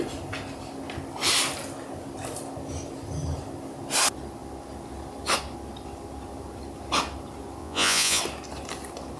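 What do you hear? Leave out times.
Golden retriever sniffing at close range.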